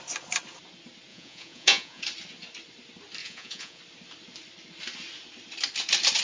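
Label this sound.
spoon in wok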